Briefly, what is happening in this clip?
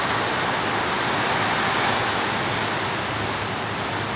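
Ocean surf breaking on a sandy beach.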